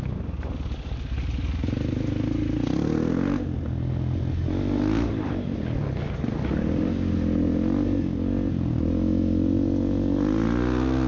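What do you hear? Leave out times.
Off-road motorcycle engine running under the rider, revving up and falling back again and again on a rough downhill dirt trail, with scattered knocks and clatter from the bike over stones and ruts.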